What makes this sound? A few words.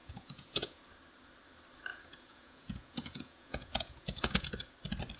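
computer keyboard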